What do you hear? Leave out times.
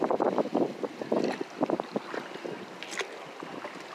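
Wind noise on the microphone and water lapping against a kayak's hull, steady throughout.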